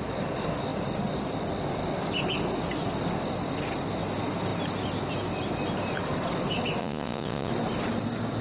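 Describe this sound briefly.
Insects trilling steadily at a high pitch over a constant outdoor background hiss and rumble.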